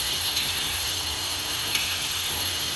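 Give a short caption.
Opened computer hard drive spinning its aluminium platter: a steady high whine over a low hum.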